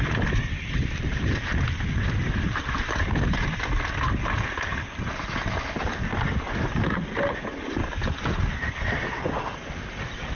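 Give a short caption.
Mountain bike riding fast down a rough dirt and rock trail: wind rushing over the microphone, with tyres rolling over dirt and rock and frequent knocks and rattles from the bike.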